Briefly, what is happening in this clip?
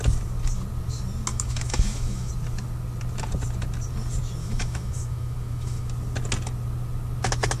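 Typing on a computer keyboard: irregular runs of key clicks over a steady low hum.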